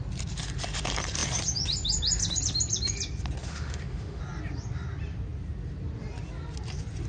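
A paper candy wrapper crinkles as it is opened. About one and a half seconds in, a bird gives a quick run of high, falling chirps. A low, steady rumble sits underneath.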